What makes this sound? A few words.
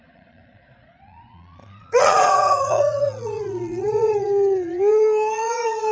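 dog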